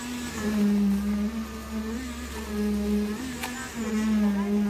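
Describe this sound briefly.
Concrete poker vibrator running with a steady motor hum while it is worked through fresh concrete. Its pitch wavers up and down.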